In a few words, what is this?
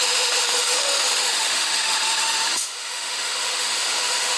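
generator starter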